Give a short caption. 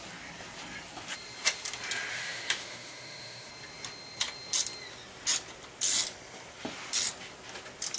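Scattered metallic clicks, knocks and scrapes from hand work on the fairing's fork-tube clamps: a ratchet with an extension and the loosened clamps and fairing being shifted on the fork tubes.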